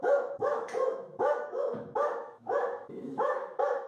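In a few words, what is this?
dog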